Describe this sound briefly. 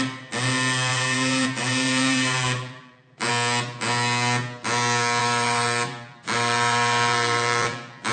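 A PEQD-200E dot peen marking machine's stylus hammering rapidly into a carbon steel plate, making a loud, steady-pitched buzz.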